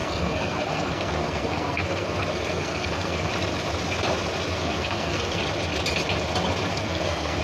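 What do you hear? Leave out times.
Chicken and potato curry boiling hard in a wide pan: a steady bubbling hiss with scattered sharp pops and spits as bubbles burst.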